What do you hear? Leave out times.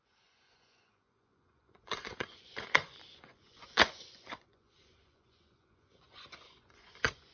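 Plastic DVD cases being handled: scattered clicks, taps and scrapes.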